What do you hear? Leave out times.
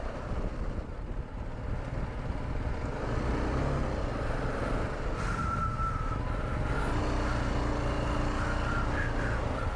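Motorcycle being ridden, its engine running steadily under a thick wash of wind noise.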